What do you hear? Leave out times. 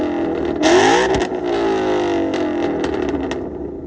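A Ford Mustang's engine revved again and again.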